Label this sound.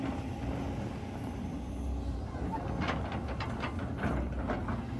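excavator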